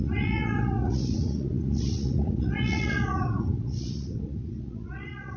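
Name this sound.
cat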